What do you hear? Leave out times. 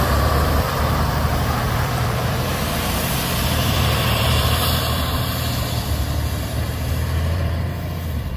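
Cummins ISM diesel engine of a tandem dump truck running steadily.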